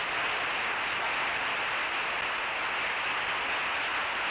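Audience applauding: dense, steady clapping that holds at one level.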